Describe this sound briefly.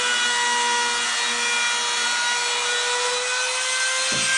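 Handheld trim router running at full speed, its bit cutting along the corners of wooden legs to round off the sharp edges.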